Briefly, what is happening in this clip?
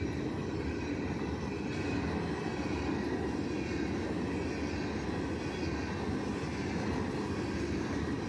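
Hopper cars of a coal train rolling past: a steady, loud noise of steel wheels on the rails.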